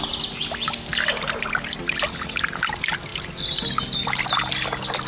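A hand sloshing and scrubbing in a plastic basin of muddy water: irregular splashes and swishes of water stirred against the tub.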